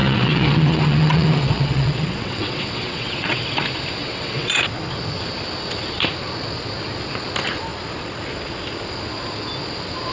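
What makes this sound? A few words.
hand tools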